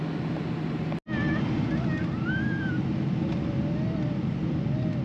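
Steady roar of a Boeing 777-300ER's cabin noise in flight, engines and airflow, with faint voices talking in the background. The sound cuts out abruptly for an instant about a second in.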